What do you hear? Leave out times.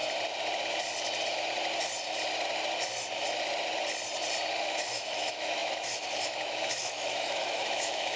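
8-inch miter saw (TNT TC-0840L) running and cutting a groove into a wooden block in repeated shallow passes, its blade held to a set depth by the depth stop, with recurring surges as the teeth bite the wood.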